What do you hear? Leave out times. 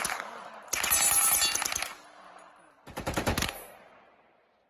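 Bursts of fully automatic gunfire. First come three short bursts from a suppressed submachine gun.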